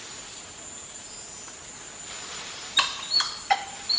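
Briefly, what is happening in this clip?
Spider monkeys giving agitated calls.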